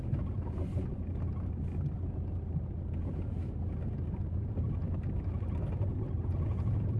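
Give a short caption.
Busy city street ambience: a steady low rumble of traffic with people talking in the background.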